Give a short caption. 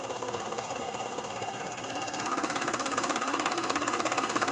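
CR966 common rail test bench running an injector test: its pump drive runs steadily while the clamped diesel injector fires in a fast, even ticking.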